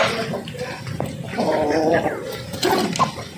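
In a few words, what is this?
animal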